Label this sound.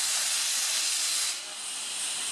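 steam locomotive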